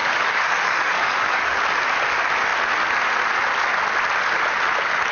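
A large audience applauding, a dense steady clapping that holds at one level throughout.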